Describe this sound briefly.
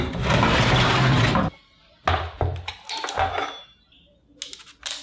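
A metal baking tray scraping and rattling as it is slid out of a countertop oven.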